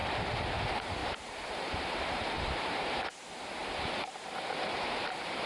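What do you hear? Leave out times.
Steady rush of river water, with wind buffeting the microphone in uneven low rumbles; the sound drops out briefly a few times.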